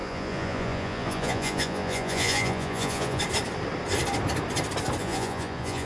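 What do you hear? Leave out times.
Light-rail tram passing along the track: a steady rolling rumble of steel wheels on the rails, with scattered sharp clicks and scrapes.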